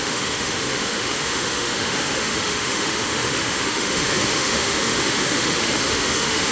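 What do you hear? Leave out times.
Steady rush of a waterfall, heavy whitewater pouring over rock, slowly growing a little louder.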